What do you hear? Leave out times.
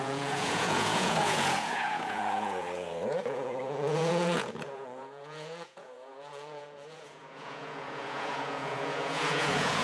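Renault Clio R3T rally car's turbocharged 1.6-litre four-cylinder engine revving hard through the bends. Its pitch rises and falls with each gear change and lift, across several passes that cut in and out abruptly.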